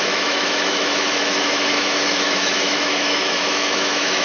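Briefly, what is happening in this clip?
Bosch GTS 10XC table saw running steadily with its blade raised up through the slot it has just cut in a new zero-clearance insert.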